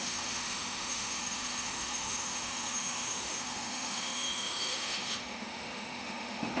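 Bandsaw cutting through a pine board: a steady hiss of the blade in the wood over the machine's low hum. The cutting noise stops abruptly about five seconds in, leaving only the hum, and a short knock follows near the end.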